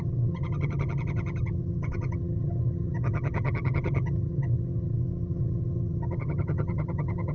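Rapid, pulsed trilling calls in bursts of about half a second to a second and a half, several in the first half, a pause of nearly two seconds, then a longer run near the end, over a steady low hum.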